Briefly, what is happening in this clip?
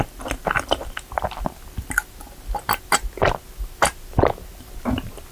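Close-miked chewing and biting of yakgwa cookies.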